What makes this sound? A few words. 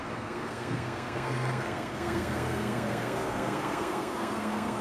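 vehicle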